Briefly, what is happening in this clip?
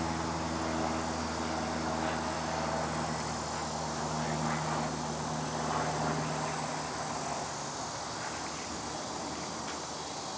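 A distant engine drone.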